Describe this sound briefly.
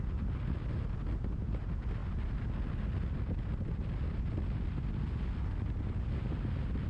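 Loud, steady wind noise buffeting the microphone of a motorcycle being ridden, with no distinct engine note coming through.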